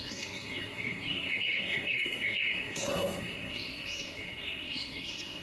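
Small birds chirping in the background: repeated short, high calls over faint room noise.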